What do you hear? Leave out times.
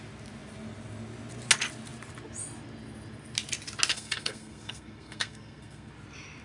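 Cardboard eyeshadow palette being handled and opened.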